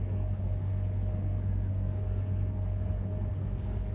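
Scania K230UB city bus's five-cylinder diesel engine droning steadily while the bus cruises, heard from inside the passenger cabin, with a thin steady whine above the low hum.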